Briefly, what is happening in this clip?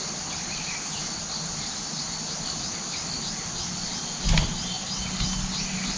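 Steady high-pitched insect chorus.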